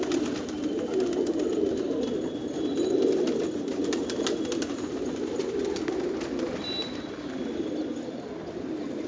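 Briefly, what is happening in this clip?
A flock of domestic pigeons cooing all together, a steady overlapping low cooing with no pauses, with a few short high chirps over it.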